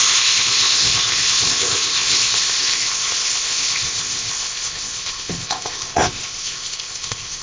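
Onion, tomato, garlic and ginger pieces sizzling in hot oil in a karahi while a spatula stirs and scrapes them, the sizzle easing off gradually. A single sharp knock sounds about six seconds in.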